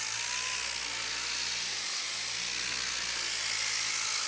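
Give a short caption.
Power sander running steadily as it sands body filler on a car door: an even hiss of abrasive on filler over the motor's whine, which wavers slightly in pitch.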